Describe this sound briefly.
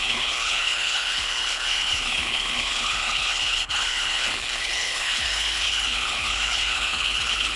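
Dual-action polisher running at a higher speed with a microfiber cutting pad and compound, pressed hard against a car door panel to cut out sanding marks; its motor whine wavers slightly.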